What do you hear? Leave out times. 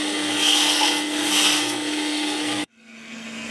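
Wood lathe running with a steady hum while a turning gouge cuts the spinning mahogany blank, giving uneven scraping, shaving noise that swells and fades with each pass.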